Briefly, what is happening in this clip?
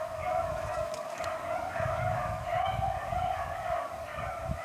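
Rabbit hounds baying as they run a freshly jumped rabbit hard. Their voices overlap into one unbroken, wavering chorus.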